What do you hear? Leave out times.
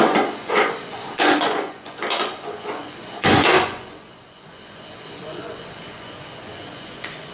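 Gas stove being lit.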